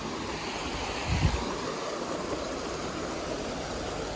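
Steady rushing background noise with a single low thump about one and a half seconds in.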